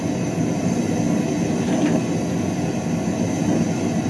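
Homemade propane forge with a propane torch burner running steadily at high heat, a loud, even roar of gas and flame.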